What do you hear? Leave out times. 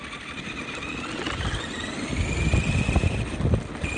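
ARRMA Granite Voltage 1:10 RC monster truck driving on asphalt, heard from a camera riding on it. Its 20-turn brushed electric motor and gears whine, rising and falling in pitch as the throttle changes, over a rumble of the tyres and chassis on the rough road.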